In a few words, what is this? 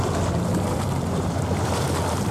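waves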